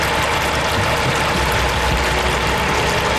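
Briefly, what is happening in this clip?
Water pouring steadily from a miniature pump's small outlet pipe into a little concrete tank, with the pump's small motor running underneath as a faint steady hum.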